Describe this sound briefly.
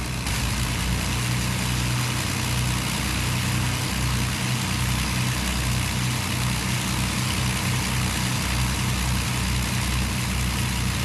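Avro Lancaster's Rolls-Royce Merlin V12 piston engines running steadily at idle on the ground.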